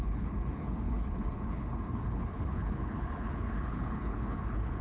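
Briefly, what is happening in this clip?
Steady low rumble of a car driving on asphalt, heard from inside the cabin: tyre and engine noise with occasional low bumps.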